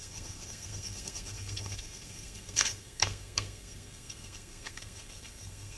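Wax crayon rubbing back and forth on paper, colouring in an area. Near the middle come three sharp taps in quick succession, louder than the rubbing.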